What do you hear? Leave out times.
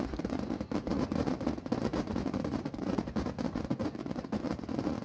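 Fireworks finale barrage.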